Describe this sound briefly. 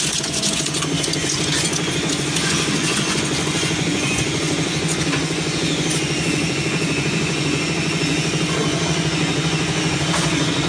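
Enerpat scrap metal shredder running with a steady hum as its rows of cutter discs turn.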